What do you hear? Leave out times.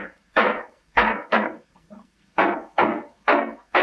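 Cooper's hammer striking a hoop driver, knocking iron hoops down onto an oak barrel of staves.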